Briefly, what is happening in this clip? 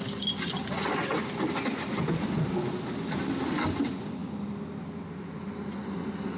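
A heavy diesel engine runs steadily as an excavator loads a dump truck.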